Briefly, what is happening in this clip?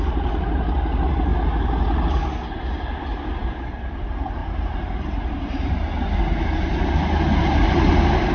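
Class 37 diesel locomotive with its English Electric V12 engine running as it hauls a train of tank wagons close past.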